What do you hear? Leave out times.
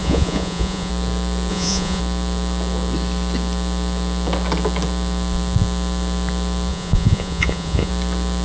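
Steady electrical mains hum.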